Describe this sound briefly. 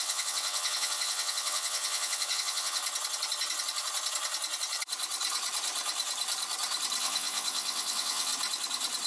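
A Mamod TE1a toy live-steam traction engine running fast: its oscillating steam cylinder gives a rapid, even chuff-and-clatter of exhaust beats.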